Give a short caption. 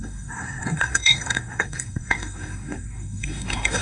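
Close-miked eating from a bowl: crunching and chewing, a wooden spoon clicking and scraping against the bowl, and sipping off the spoon. The sounds come in irregular short bursts and clicks.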